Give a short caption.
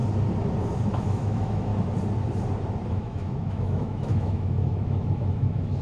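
Siemens C651 metro train running, heard from inside the carriage.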